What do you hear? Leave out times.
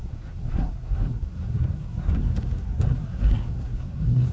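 A car being driven: a steady low engine and road rumble.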